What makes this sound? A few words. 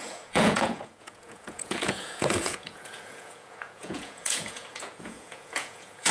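water bottle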